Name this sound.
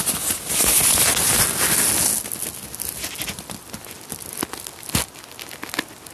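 tent zipper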